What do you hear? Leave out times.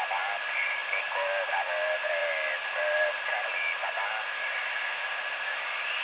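TEN-TEC SP-325 shortwave receiver in lower sideband on the 40-metre amateur band, being tuned.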